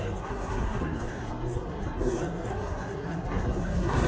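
Trolleybus in motion, heard from inside: the electric traction motor's whine, rising and falling a little in pitch, over the steady low rumble of the ride.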